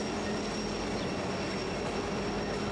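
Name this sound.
freight train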